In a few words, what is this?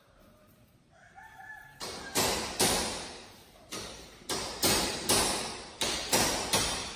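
hammer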